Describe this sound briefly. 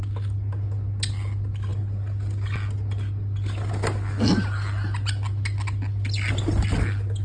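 A parrotlet unrolling a kitchen paper towel roll: crinkly paper rustling and short scratchy clicks as the bird tugs and the roll turns, with a few heavier knocks, over a steady low hum.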